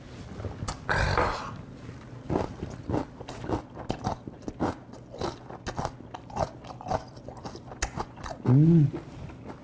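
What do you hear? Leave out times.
Close-miked chewing of raw filefish sashimi: irregular wet clicks and crunches of the mouth.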